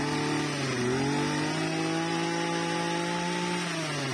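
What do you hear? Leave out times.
Hitachi 22cc two-stroke brush cutter engine starting and being revved.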